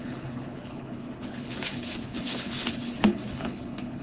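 A cardboard aperture mask being handled and fitted over the open end of a telescope tube: a run of short rustles and scrapes, then one sharp knock about three seconds in as it goes onto the rim. A steady low hum sits underneath.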